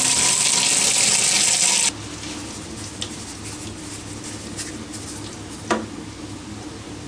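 Kitchen tap running a stream of hot water into a plastic basin in a stainless steel sink, shut off suddenly about two seconds in. After that, quiet handling with a few faint clicks and one sharper tap.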